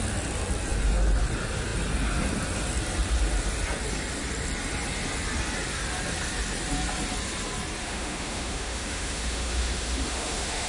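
Steady city street noise: a wash of traffic hiss over a low rumble, with no single event standing out.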